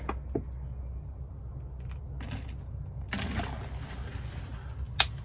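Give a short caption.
Plastic water bottle crackling in the hand.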